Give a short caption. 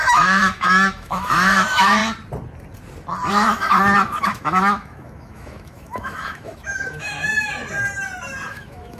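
Two white domestic geese honking over and over in a quick run of short calls.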